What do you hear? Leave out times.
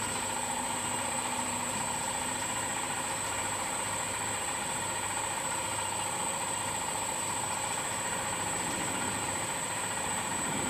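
Boutelje Honey Auger grinder running steadily, chewing through blocks of crystallised honey in its steel trough, with a constant high whine over an even low mechanical pulse.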